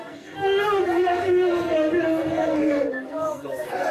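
A woman's voice over a microphone, tearful and drawn out into long wavering tones with no clear words, as she weeps and prays.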